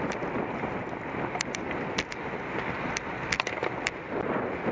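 Steady rushing wind and road noise from a road bicycle riding in a racing pack, with scattered sharp clicks.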